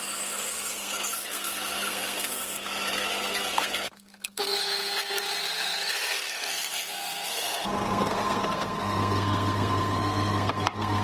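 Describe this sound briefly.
Shop power tools cutting plywood in a run of short takes, each starting and stopping abruptly.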